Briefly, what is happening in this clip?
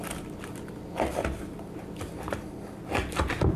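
Chef's knife cutting a thick slab of chocolate granola bars into strips on a wooden cutting board.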